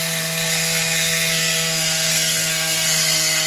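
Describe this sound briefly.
Gas-powered rotary saw revving up to full speed and cutting into a burned car's trunk lid, its steady engine note over the grinding of blade on sheet metal.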